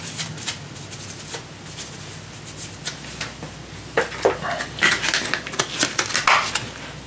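Handling of the clear plastic clamshell that holds a new processor: light clicks and crinkles from the plastic under gloved fingers. The clicks are sparse at first, get busier about three and a half seconds in, and end with one sharp, louder snap.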